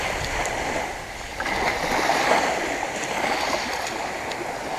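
Small waves washing up onto a sandy beach in shallow surf, with a swell of wash about two seconds in.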